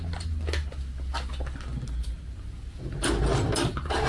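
A foil food pouch crinkles as the last of the gravy is squeezed out. Then a lightweight camping knife and fork are picked up off the table with a few light clicks and knocks, the loudest near the end, over a steady low hum.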